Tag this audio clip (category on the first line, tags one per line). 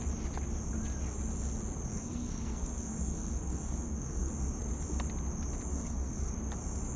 Soundscapes > Urban
field-recording
water
bay
waves
morning
barge
lapping